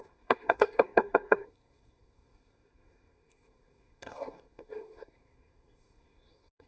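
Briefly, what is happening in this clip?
Kitchen knife chopping fresh herbs on a wooden cutting board.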